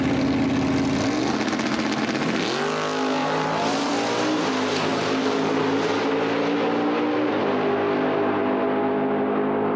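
Two drag-racing cars, one a twin-turbocharged Corvette ZR1 V8, holding steady revs on the line, then launching about two seconds in. The engines rise in pitch and shift up through the gears, fading as they run away down the strip.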